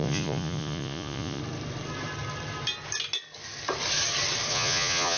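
Onion-tomato masala gravy frying and sizzling in a steel pot while a steel ladle stirs it. The gravy is well sautéed, ready for the fried chicken. A short break comes a little past halfway, after which the sizzle is louder.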